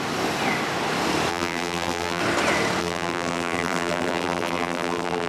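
Road traffic noise that swells as a vehicle passes, with a short falling chirp repeating about once a second.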